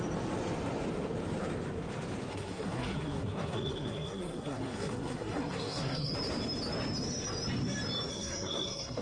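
Freight cars rolling slowly on the rails with a steady rumble and scattered clanks from wheels and couplers. From about five and a half seconds in, the steel wheels squeal in several high, held tones for about three seconds.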